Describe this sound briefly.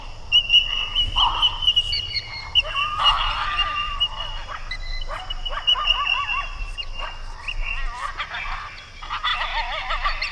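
Coyotes yipping and howling in several bursts of wavering, high-pitched calls.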